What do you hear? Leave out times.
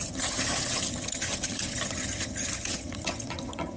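Bubble-wrap packaging being handled by hand, crinkling.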